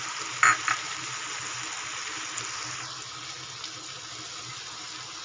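Sliced eggplant and tomato sizzling steadily in a wok, with two sharp taps about half a second in.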